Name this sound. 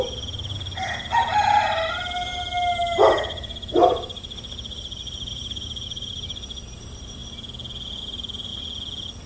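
rooster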